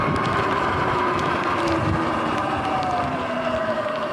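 Sur-Ron electric dirt bike on the move: the electric motor's whine sits over wind and tyre noise, its pitch and loudness slowly falling as the bike eases off. A few faint ticks come through.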